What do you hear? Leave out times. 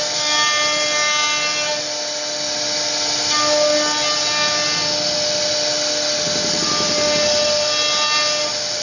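CNC router spindle running at a steady whine while its bit carves a relief pattern into a wooden panel, with a high, hissy cutting noise over it.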